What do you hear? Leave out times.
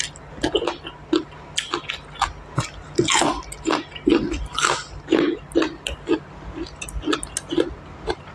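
Close-miked wet chewing of spicy papaya salad: irregular smacking and crunching mouth sounds, one after another.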